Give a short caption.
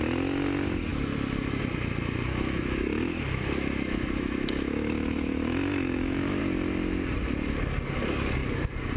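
KTM 625 SXC enduro motorcycle's single-cylinder four-stroke engine pulling along a dirt track, heard from a handlebar-mounted camera.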